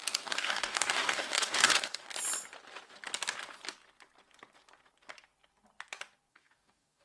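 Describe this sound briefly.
Plastic snack bag crinkling as it is handled, in three long bursts of crackling.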